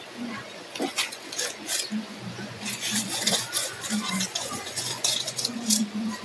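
Dry leaf litter and grass rustling and crackling in quick, irregular bursts as small dogs dig and dash through undergrowth.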